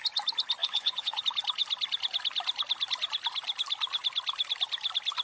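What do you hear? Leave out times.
Lovebird giving its long chattering 'ngekek' trill, a fast rattle of high, rapidly repeated notes.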